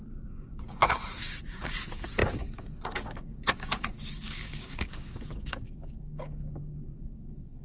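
Cardboard gift boxes being handled and slid about: rustling and scraping with several sharp knocks, from about half a second in until about five and a half seconds in.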